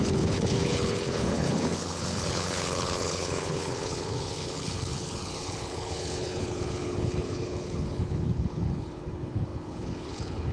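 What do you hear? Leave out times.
The engine and propeller of a large-scale radio-controlled Stearman-style biplane.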